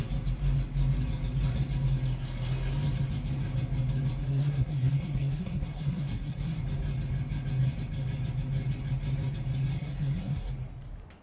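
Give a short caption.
A 1965 Ford Mustang fastback's engine running steadily in cold weather after sitting for three months.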